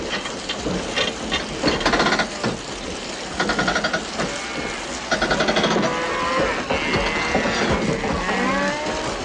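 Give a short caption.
Cattle mooing and bellowing over and over, several overlapping calls, some rough and wavering in pitch, from the cattle in the wrecked truck's trailer.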